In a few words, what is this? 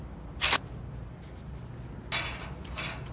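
metal parts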